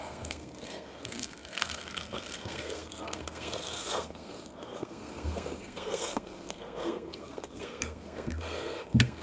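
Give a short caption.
Mukbang eating sounds: spicy instant noodles slurped and chewed up close, with small clicks of a fork on a bowl.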